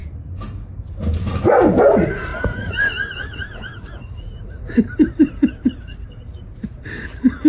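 Golden retriever barking, loudest about one and a half seconds in. A wavering whistle-like tone follows, then a quick run of about five short, sharp sounds near the middle and two more near the end.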